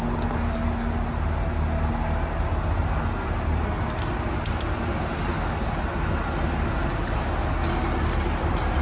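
Steady low rumble of outdoor background noise, like distant traffic, with a few faint clicks about halfway through.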